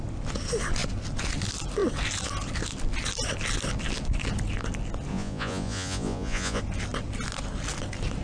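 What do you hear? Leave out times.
A cat crunching and chewing on something held to its mouth: many quick irregular crunching clicks throughout.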